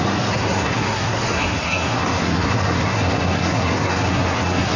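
Outdoor ambience under a steady hiss, with faint, short, high-pitched chirps repeating about every two-thirds of a second and a couple of brief lower notes about two seconds in.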